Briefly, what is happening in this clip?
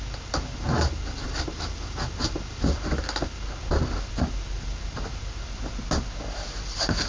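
A cardboard shipping box being cut and pried open by hand.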